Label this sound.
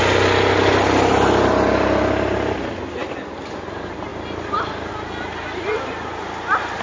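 vehicle engine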